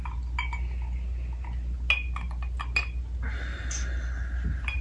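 Ice clinking lightly in a drinking glass as it is raised and sipped, a scattering of small sharp clicks with a short ring, over a steady low hum.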